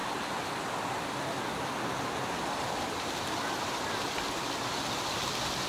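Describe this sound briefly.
Steady, even rushing noise of a distant Airbus A319-111's CFM56-5B turbofans as the airliner comes in on final approach.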